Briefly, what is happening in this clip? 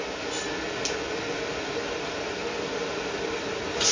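Air plasma cutter cutting through 5 mm steel plate at 50 amps on 220 volts. A low machine hum comes first.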